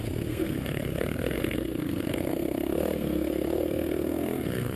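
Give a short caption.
Dirt bike engine heard close up, revving up and down continuously as it is ridden hard through the gears.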